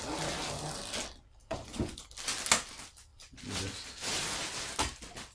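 Handling and rustling of the clear plastic bag around a folded light stand, with a few sharp knocks and clicks, the loudest about two and a half seconds in.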